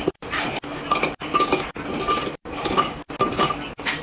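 Chocolate chip cookies being placed one after another into a glass jar, a series of light clinks and taps against the glass with a brief ring after several of them.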